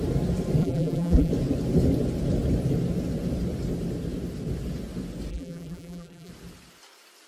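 A low, rolling rumble that dies away over a few seconds and cuts off about six and a half seconds in.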